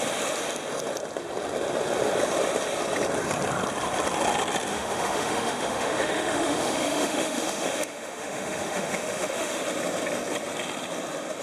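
Longboard wheels rolling over a smooth concrete floor, a steady rolling rumble. It drops suddenly about eight seconds in, then picks up again and fades out near the end.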